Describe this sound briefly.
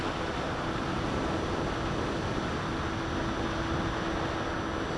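Bixler 3 foam RC plane's electric brushless pusher motor and propeller whining steadily in flight, with wind rushing past the onboard camera.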